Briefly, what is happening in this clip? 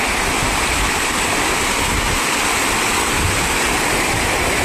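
Floodwater from an overflowing lake rushing steadily across a road and through flooded scrub: a continuous hiss of running water.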